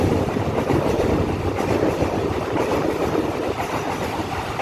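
Taiwan Railways EMU900 ten-car electric multiple unit running past along the platform: a steady, loud rumble of wheels on rails.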